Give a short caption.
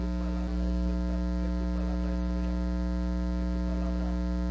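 Steady electrical mains hum in the sound system's audio feed: a low, unchanging hum with a stack of higher buzzing overtones above it.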